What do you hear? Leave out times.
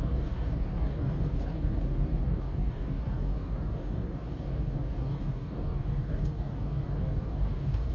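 Steady road noise of a car cruising on a multi-lane toll road, heard from inside the cabin: a low, even rumble of tyres and engine.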